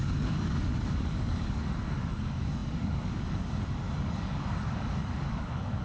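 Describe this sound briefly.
Boeing 767-200 jet engines running as the airliner taxis on the runway, a steady engine noise.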